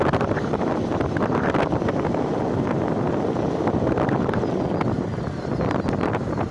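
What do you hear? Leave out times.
Wind blowing across the microphone, a loud, steady rush and rumble with no speech.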